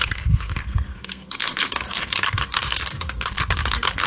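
Aerosol spray paint can being shaken hard, its mixing ball rattling in rapid clicks that become strong and continuous about one and a half seconds in. The shaking mixes the paint before spraying.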